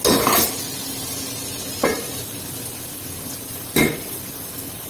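Steel ladle knocking against dishes three times, about two seconds apart, while scooping halwa out of a pot onto a ceramic plate; the first knock is the loudest.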